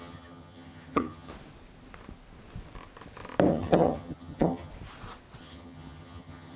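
A knife knocking inside a plastic food processor bowl as pastry crumbs are scraped out, then a cluster of three or four knocks about three and a half to four and a half seconds in as the bowl and knife are set down on a wooden worktop.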